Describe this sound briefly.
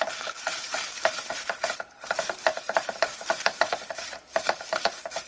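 Hands vigorously tossing and mixing soybean sprouts with seasoning in a stainless steel bowl.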